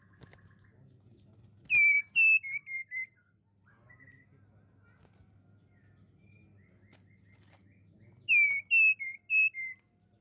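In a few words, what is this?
shama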